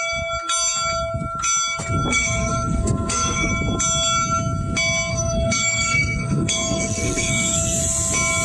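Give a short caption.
Union Pacific No. 119 replica 4-4-0 steam locomotive sounding its steam whistle in two long blasts and a short one.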